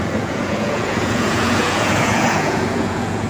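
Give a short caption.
Road traffic passing close by at a busy crossroads: motorcycles and cars going past.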